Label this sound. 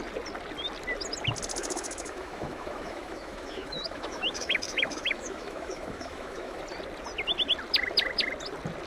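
songbird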